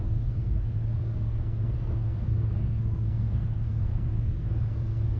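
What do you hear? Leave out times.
Steady engine drone of the motorboat towing a banana boat at speed, with wind on the microphone and water rushing past.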